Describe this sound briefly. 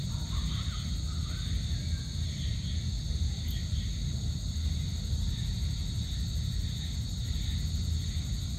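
Evening chorus of crickets and other insects.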